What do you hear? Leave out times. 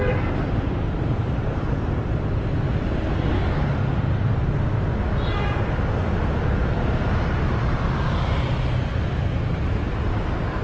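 Riding a motorbike through dense scooter and car traffic: a steady engine and road rumble with wind on the microphone. Several short horn toots sound around it.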